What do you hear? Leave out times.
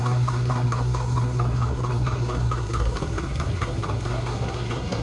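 Steam engine driving a threshing machine.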